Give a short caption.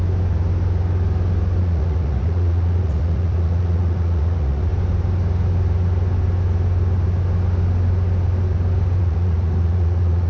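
Steady drone of running ship's engine-room machinery, a deep constant hum heard from inside the stopped main engine's crankcase.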